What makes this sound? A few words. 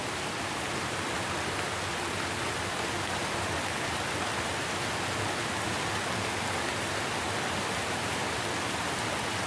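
rain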